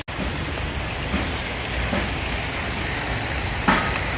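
Steady rushing hiss of a flowing stream, with a brief dropout about a quarter second in.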